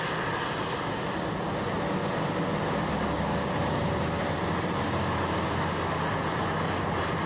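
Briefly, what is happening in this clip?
Cat 6015B hydraulic mining excavator's diesel engine and hydraulics running under load, a loud, steady drone.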